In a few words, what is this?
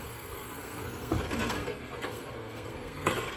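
garbage truck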